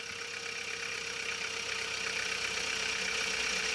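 Ford Ranger's WL-T turbodiesel engine idling, with a steady hum and a fast, even diesel tick, getting slightly louder toward the end.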